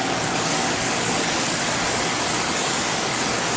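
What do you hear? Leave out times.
Steady background noise of equipment fans and ventilation, an even hiss with a faint steady hum of a couple of tones underneath that does not change.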